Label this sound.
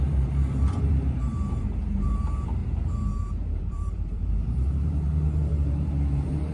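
wheel loader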